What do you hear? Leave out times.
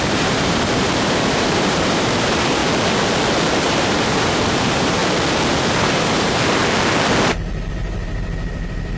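Helicopter in flight heard from the cabin: a loud, steady rush of noise.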